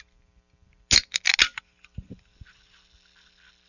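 A Coca-Cola can being opened about a second in: the tab pops with a sharp crack, followed by a short hiss of escaping carbonation with a few clicks. Then come a few soft knocks and faint fizzing of bubbles.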